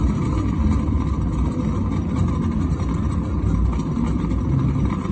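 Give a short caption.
Silex vacuum siphon coffee maker brewing on its heater: water boiling in the lower glass bowl pushes steam up through the coffee in the upper bowl, giving a steady low bubbling rumble.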